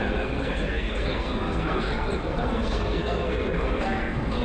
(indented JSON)
{
  "title": "Qingdao E. Rd., Taipei City - Student movement",
  "date": "2014-04-01 16:02:00",
  "description": "Student movement scene, Different groups sit in the road, Their discussion on the topic and to share views on the protest",
  "latitude": "25.04",
  "longitude": "121.52",
  "altitude": "15",
  "timezone": "Asia/Taipei"
}